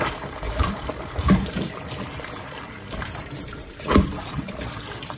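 Sink plunger being pumped by hand over a kitchen sink drain under standing water: water sloshing and gurgling with a few sharp surges as the cup is pushed down and pulled up, a tap running into the sink. Near the end the plunger is lifted out and the water drains.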